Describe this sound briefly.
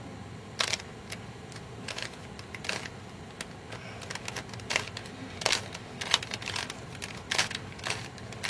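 Plastic Rubik's Cube layers clicking as they are twisted by hand.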